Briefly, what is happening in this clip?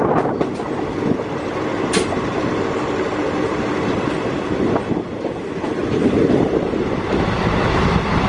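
Passenger express train running at speed, heard from the coach's doorway: a steady rumble of wheels on rails mixed with rushing air.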